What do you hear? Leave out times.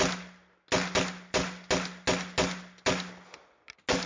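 PTR 9CT, a semi-automatic 9mm MP5-clone pistol, firing shot after shot, about 35 rounds in five quick strings with short pauses between them. Each shot is a sharp crack that rings on in the indoor range bay.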